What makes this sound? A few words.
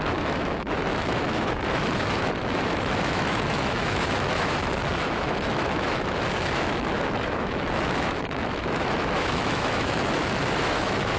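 wind noise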